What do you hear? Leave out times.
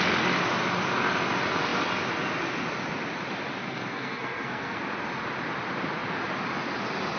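Street traffic noise.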